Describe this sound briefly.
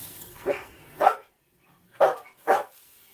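Dog barking.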